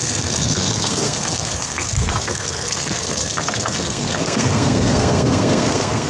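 Chunks of mackerel sizzling steadily in oil in a non-stick frying pan, with a few light clicks of a spatula and knife against the pan as the pieces are turned.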